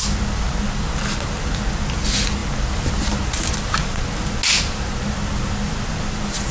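Scattered light clicks and taps from handling small objects, the sharpest about four and a half seconds in, over a steady low electrical hum.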